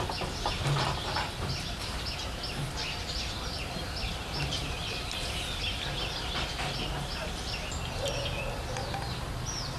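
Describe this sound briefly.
Outdoor ambience of birds chirping and calling.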